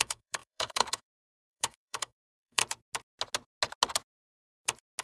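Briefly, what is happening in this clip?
A string of short, sharp clicks and knocks in small quick groups, with silence between them. The sounds come from the parts of a metal kitchen shelf rack being fitted together and from a pot and an appliance being set onto its shelves.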